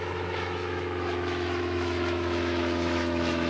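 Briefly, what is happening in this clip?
An aircraft flying overhead.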